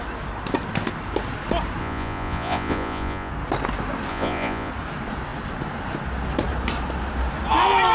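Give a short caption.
Doubles tennis rally: irregular sharp pops of racquets striking the ball and the ball bouncing on the hard court.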